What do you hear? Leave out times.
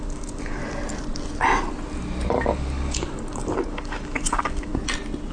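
A person chewing and biting raw whole shrimp close to a clip-on microphone: mouth sounds with many short, irregular clicks.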